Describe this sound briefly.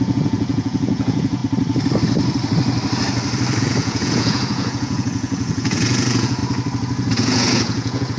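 Yamaha Bear Tracker ATV's single-cylinder four-stroke engine running steadily at low revs while crawling through a rutted creek bed.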